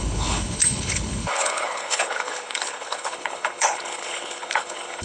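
Metal tools and parts being handled while a piston goes into the block: a few sharp metallic clicks and clinks from the ratcheting piston ring compressor and the connecting-rod cap and bolts, over soft handling noise.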